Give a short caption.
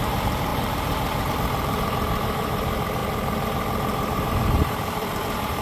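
DAF XF 480 truck's PACCAR MX-13 straight-six diesel idling steadily.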